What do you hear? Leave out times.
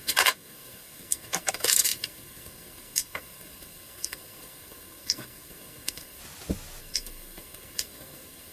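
Plastic model-kit runners being clipped with side-cutting nippers: sharp snips and clicks at irregular intervals.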